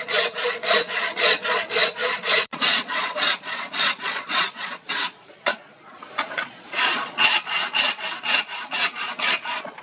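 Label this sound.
hand saw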